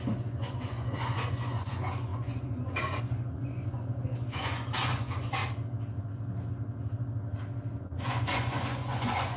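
Dishes and cutlery clattering and clinking as they are handled, in a few separate bursts, over a steady low hum.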